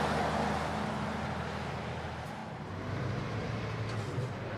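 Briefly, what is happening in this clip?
Heavy trucks passing one after another on the road, each one's diesel engine and tyre noise swelling as it comes by and fading as it goes.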